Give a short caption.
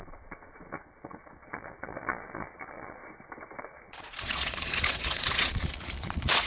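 Bare feet crushing crunchy cheese puffs and breadsticks on a plastic sheet.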